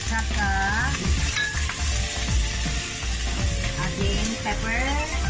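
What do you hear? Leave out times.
Pork belly pieces sizzling steadily as they fry in a hot pot.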